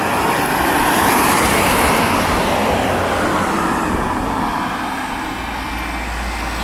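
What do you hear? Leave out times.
Cars driving past on an asphalt road.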